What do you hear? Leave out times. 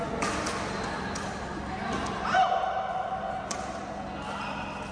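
Badminton rally.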